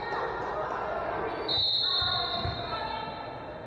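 A referee's whistle blows one long, steady note starting a little under two seconds in, the signal that the server may serve, over voices calling out in the gym. A few low thuds of the volleyball being bounced on the hardwood floor fall around the whistle.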